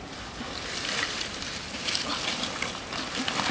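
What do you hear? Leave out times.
Dry grass and brush rustling, with many small snaps, as a person pushes down through it.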